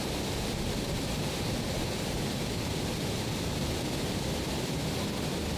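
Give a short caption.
Fountain jets splashing into a stone basin: a steady rush of falling water.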